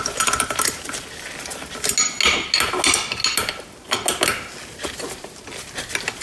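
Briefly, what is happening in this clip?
Scattered small metal clicks and clinks from a factory Mustang shift lever assembly being handled while its retaining-plate bolts are worked loose by hand.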